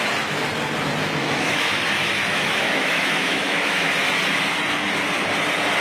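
Loud, steady hissing roar of an electrical short circuit arcing, growing stronger about one and a half seconds in.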